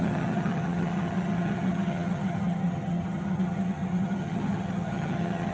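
Kubota rice combine harvester's engine running steadily under load as the tracked machine climbs a steep bank out of a flooded paddy, a constant deep hum that grows slightly louder partway through.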